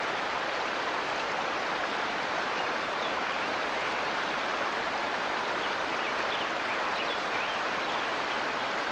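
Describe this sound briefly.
Mountain creek flowing, a steady, even rush of running water.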